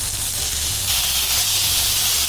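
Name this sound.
satay sizzling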